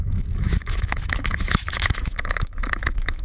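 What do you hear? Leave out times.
Mountain bike rolling fast over a dirt trail, heard from a camera mounted on the bike: a steady low rumble of wind and tyre noise on the microphone, with frequent knocks and rattles as the bike goes over bumps.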